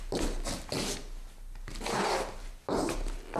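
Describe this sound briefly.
Foley footsteps scuffing and turning around on a wooden floor.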